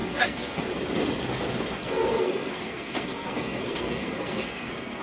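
Diesel railcar running along the line, heard from inside the carriage: a steady rumble of engine and wheels, with occasional clicks as the wheels cross rail joints.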